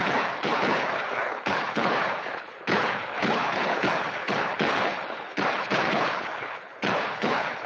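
M16A1 rifle firing a rapid, irregular string of shots, about two a second, each with an echoing tail. The rifle is back in action after oil was squirted into the receiver to get corroded ammunition to fire.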